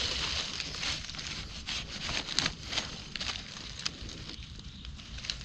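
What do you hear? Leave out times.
Irregular crackling and rustling of dry leaf litter and twigs on a forest floor, as someone moves through the undergrowth.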